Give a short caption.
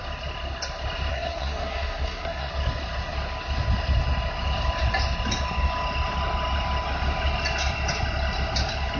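Heavy tow truck's diesel engine running steadily as it powers the winch during an overturned truck recovery, a low rumble with a thin steady tone above it.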